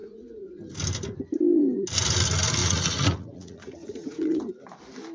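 Domestic pigeons cooing again and again in the loft, low coos that rise and fall in pitch. A loud rustling noise lasting about a second comes a little before the middle.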